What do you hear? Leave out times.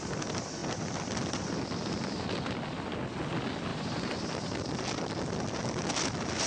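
Wind buffeting the microphone at the window of a moving train, over the steady rushing noise of the train running along the track.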